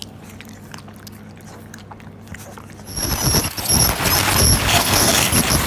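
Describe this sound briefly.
Ultrasonic dental scaler working on a dog's teeth: a high steady whine over spraying water and the tip scraping tartar.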